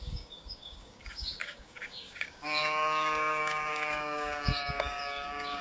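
A cow mooing once: one long, even-pitched call of about three seconds, starting about two and a half seconds in. Small birds chirp around it.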